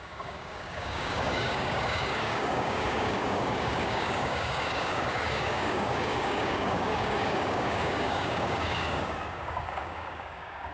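JR East E257 series electric express train passing close by: the rumble of its wheels on the rails builds over about a second, holds loud for about eight seconds while the cars go by, then falls off quickly as the train moves away.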